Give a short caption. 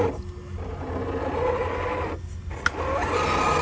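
Electric motor and gearbox of a radio-controlled scale crawler truck whining under throttle in three long pulls, each cut off briefly.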